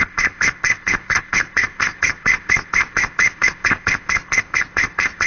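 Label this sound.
eagle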